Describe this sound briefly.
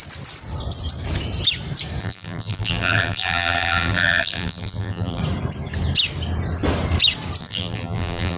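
Crimson sunbird singing: a long, near-continuous run of rapid, high-pitched chirps and trills with only brief pauses.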